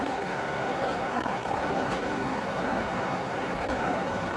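Steady running noise of the Montreal Olympic Stadium tower funicular, heard from inside its cabin as it climbs the tower, with a couple of faint ticks about two and four seconds in.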